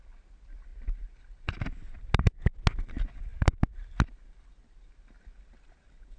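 A hooked fish thrashing at the surface right beside the boat hull, a quick run of splashes and sharp knocks between about one and a half and four seconds in, over water lapping against the hull.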